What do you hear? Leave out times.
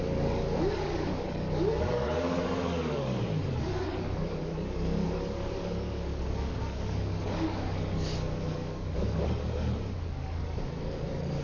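Motorcycle engine running under way.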